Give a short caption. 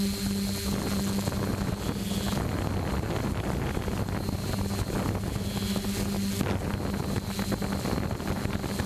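Multirotor drone's motors and propellers humming steadily, heard from the drone itself, with wind noise on the microphone.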